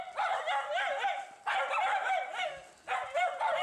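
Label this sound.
dog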